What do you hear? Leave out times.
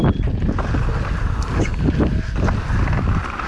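Wind rushing over an action camera's microphone on a descending mountain bike, with knocks and rattles from the tyres and bike over the dirt trail.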